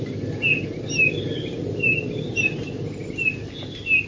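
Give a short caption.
Pine grosbeaks calling.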